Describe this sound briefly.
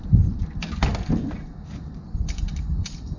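A Brompton folding bicycle being unfolded by hand: metal clicks, clacks and a short rattle as the frame and wheels swing open and the hinges latch, with a few thumps. A quick run of small clicks follows as the handlebar stem is raised and clamped.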